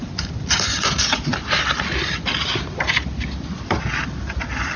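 Page of a picture book being turned by hand: paper rustling and sliding, with sharp crisp snaps of the page about a second in and again near four seconds.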